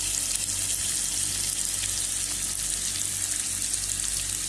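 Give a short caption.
Masala-coated mullet steaks shallow-frying in hot oil on a low flame: a steady, soft sizzle with fine crackles.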